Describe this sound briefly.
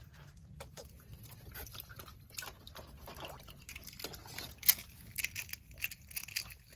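Raccoon dabbling its front paws in a shallow plastic tub of water.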